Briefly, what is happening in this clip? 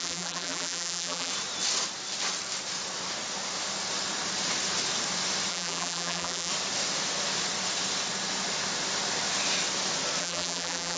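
Steady rushing spray of a fire hose stream pouring into a burning, collapsed garage.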